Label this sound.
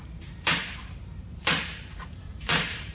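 knock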